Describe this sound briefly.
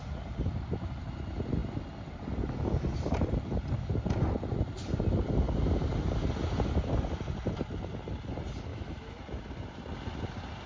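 Automated side-loader garbage truck with a New Way Sidewinder arm at work, its engine running throughout.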